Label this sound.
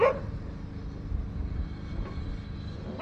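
dog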